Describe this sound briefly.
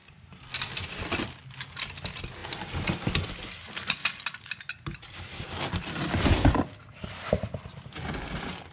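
Plastic bags and cardboard crinkling and rustling as boxed transom-wheel parts are unpacked by hand, with the bagged metal brackets and bolts clinking. There are a few dull thumps as parts are set down.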